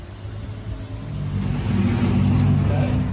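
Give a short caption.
Low rumble inside a moving car's cabin, with a few faint clicks.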